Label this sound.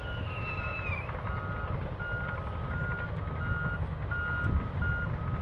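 bulldozer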